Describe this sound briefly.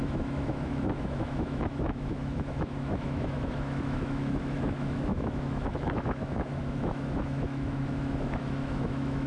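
Outboard jet boat's engine running at a steady cruising pitch under way, with wind buffeting the microphone.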